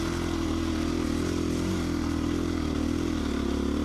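KTM 350 EXC-F's single-cylinder four-stroke engine running under load at fairly steady revs, the pitch wavering slightly, as the dirt bike climbs loose gravel.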